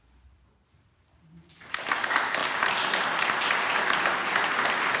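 A moment of near silence, then a small audience starts applauding about two seconds in and keeps clapping steadily.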